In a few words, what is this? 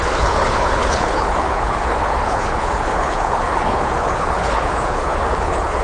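outdoor ambience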